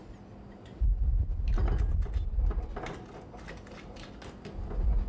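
Hand grinder being twisted over the food: a run of quick grinding clicks over a low rumble, starting about a second in.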